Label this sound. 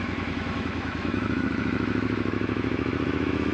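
motorcycle engine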